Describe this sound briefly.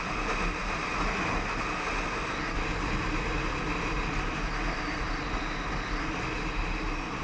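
Motorcycle riding at highway speed: steady wind rush over the microphone mixed with the engine running evenly.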